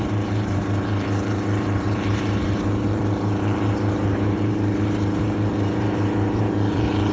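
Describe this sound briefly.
Schweizer 300-type light piston helicopter running steadily with its main rotor turning, lifting off and hovering low close by. There is a steady engine drone with an even rotor chop, and now and then a brief gust of rushing air.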